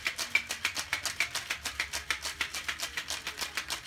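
Ice rattling inside a cocktail shaker that is being shaken hard with the liquid to chill and blend the drink. It makes a fast, even rhythm of hits, several a second, with no pause.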